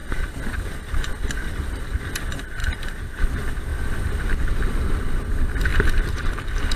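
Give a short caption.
Mountain bike running fast down a dirt and gravel trail: tyre rumble and wind buffeting on the microphone.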